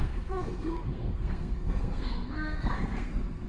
Su'ao Township, Yilan County - Local Train
from Su'aoxin Station to Dongshan Station, Binaural recordings, Zoom H4n+ Soundman OKM II